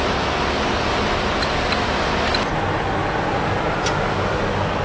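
Steady, loud mechanical drone and rush of air with a low hum, with a couple of faint clicks.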